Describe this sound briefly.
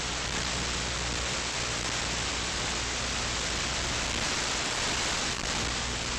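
Steady rush of airflow over an onboard camera's microphone, with the low hum of the ZOHD Talon's electric motor and propeller under it, as the RC plane flies.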